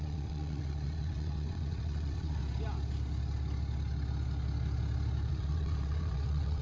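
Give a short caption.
Ram pickup truck's engine running at a steady low idle as the truck rolls slowly off a trailer.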